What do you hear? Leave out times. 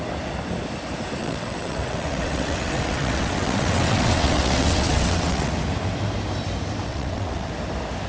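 Freight train of autorack cars rolling past on a curve, a continuous rumble and clatter of steel wheels on rail.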